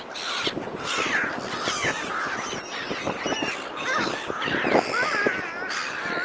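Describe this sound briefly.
A flock of black-headed gulls calling over and over, many overlapping calls clamouring for food, with wind and breaking surf hissing underneath.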